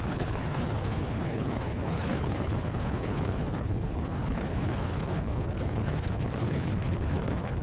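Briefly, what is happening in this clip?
Cessna 208 Caravan's PT6A turboprop engine running steadily at taxi power, with heavy wind buffeting the microphone.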